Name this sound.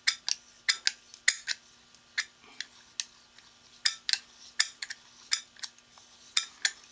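hard drive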